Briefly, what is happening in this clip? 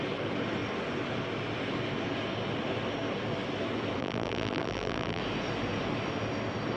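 Lockheed C-130 Hercules four-engine turboprops taxiing past close together, a steady loud propeller drone with a constant high turbine whine on top.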